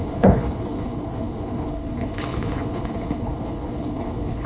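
A single short knock about half a second in, then faint sips and swallows from a plastic shaker bottle, used to wash down a vitamin capsule. A faint steady hum sits underneath.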